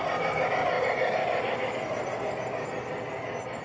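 O scale model train running on the layout, a steady rolling noise that eases off slightly toward the end.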